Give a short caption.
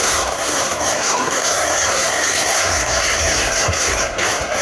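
Plastic toy push lawn mowers clattering and clicking steadily as they are pushed over a concrete floor.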